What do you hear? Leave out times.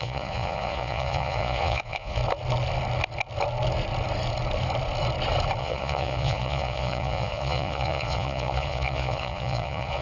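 Cyclocross bike ridden fast over rough grass: wind rushing over the microphone and the bike rattling and clattering over the bumps.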